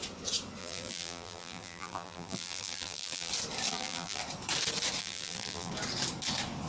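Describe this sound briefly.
Clear plastic packaging and paper booklets being handled.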